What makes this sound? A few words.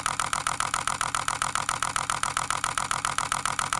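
camera shutter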